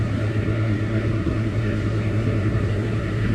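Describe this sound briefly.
Diesel engine of a crane truck running steadily while its hydraulic boom holds and swings a concrete septic tank.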